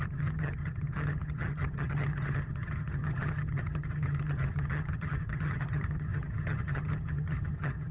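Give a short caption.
Steady wind buffeting on the microphone of a moving action camera: a loud low rumble with a rushing hiss above it, along with road noise from travelling over asphalt.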